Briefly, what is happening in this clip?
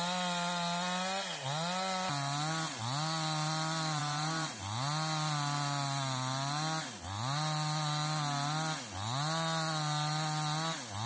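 Two-stroke chainsaw at high revs, rip-cutting lengthwise through a squared timber beam.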